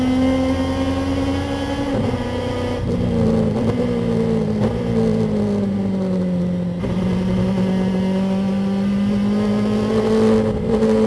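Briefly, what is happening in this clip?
Lexus race car's engine heard from inside the cockpit, running hard at speed; its pitch rises and falls several times as the driver changes gear and lifts off the throttle.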